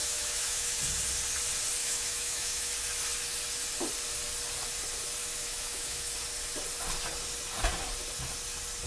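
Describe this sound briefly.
Fresh orange juice sizzling as it is squeezed into a hot cast-iron skillet to deglaze it, with the burner off. The steady hiss slowly fades.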